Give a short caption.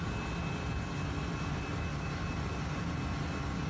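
Steady engine and airflow noise inside a Batik Air jet airliner's cockpit in flight.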